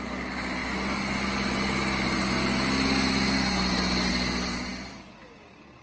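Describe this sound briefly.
New Holland backhoe loader's diesel engine running under work.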